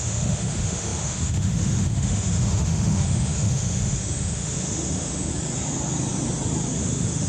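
Steady outdoor background noise: a low rumble under a constant high hiss, with no distinct events.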